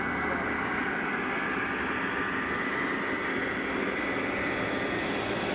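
O scale three-rail model freight train rolling past close by: a steady rumble of metal wheels on the track mixed with electric motor hum.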